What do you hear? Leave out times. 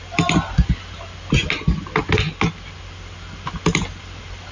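Clicks and keystrokes from a computer mouse and keyboard, coming in small irregular groups of two to four, over a low steady hum.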